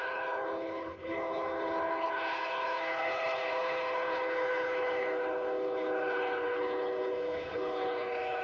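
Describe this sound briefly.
Diesel freight locomotive's multi-chime air horn blowing three long blasts.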